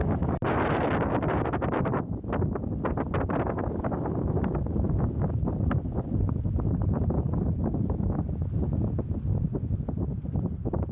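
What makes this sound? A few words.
wind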